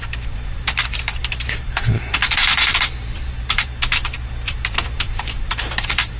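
Typing on a computer keyboard: a run of irregular key clicks, with a quick flurry of keystrokes about two and a half seconds in, over a faint steady low hum.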